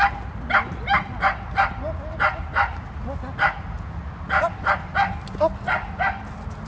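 Border collie barking in short, sharp barks, repeated throughout, often two or three a second with brief pauses between runs.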